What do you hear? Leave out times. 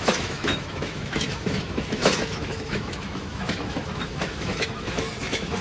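Vintage railroad passenger coaches rolling slowly past: a steady low rumble of steel wheels on rail with irregular clicks and clacks as the wheels pass over the track.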